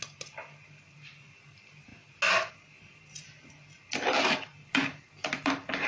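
Steel ladle scraping and clinking against a metal pot while stirring thick rice kheer. There is one scrape about two seconds in, then repeated scrapes and sharp clinks over the last two seconds.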